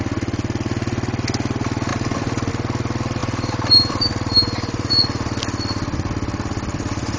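Motorcycle engine running steadily at an even, low speed, with a fast regular firing pulse.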